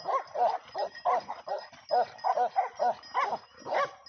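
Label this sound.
dog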